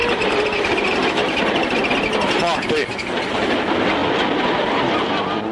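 Subaru Impreza WRC rally car's engine running hard at speed through a wet stage, its pitch wavering as it revs.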